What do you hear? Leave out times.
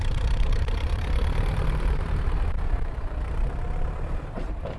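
Ford 6610 tractor's four-cylinder diesel engine running through a loud open exhaust pipe: a steady, very loud heavy drone.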